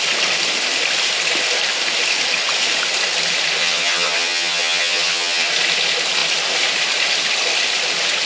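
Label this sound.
waterfall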